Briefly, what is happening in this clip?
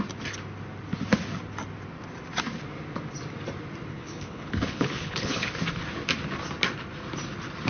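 An empty cardboard tissue box rustling, scraping and tapping as a kitten crawls into it and thrashes around inside.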